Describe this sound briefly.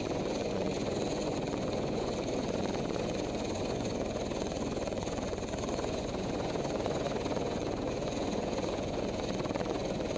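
Bell UH-1Y Venom helicopter running on the ground with its rotors turning: a loud, steady rush of rotor and engine noise with a constant high whine from its twin turboshaft engines.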